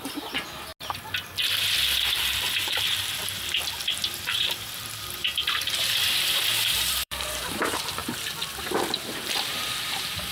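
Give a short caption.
A metal ladle scooping beef meatballs out of water in a steel bowl, with clicks of metal on metal and watery sloshing.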